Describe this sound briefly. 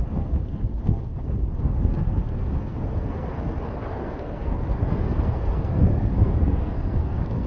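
Wind buffeting the microphone of a camera hanging beneath a high-altitude balloon in flight: a low, noisy rush that swells and eases several times.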